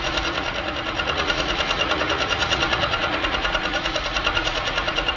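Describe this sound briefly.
Multi-pen chart recorder running with a fast, steady mechanical clatter and buzz.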